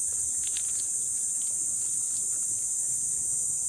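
Steady high-pitched insect chorus droning without a break. A few short crisp crackles come about a second in, as the skin of a deep-fried pork knuckle is torn apart by hand.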